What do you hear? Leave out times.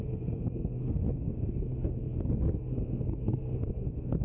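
Wind rushing and buffeting over the microphone of a motorcycle at cruising speed, with the steady drone of a BMW K1600 GTL's inline-six engine underneath.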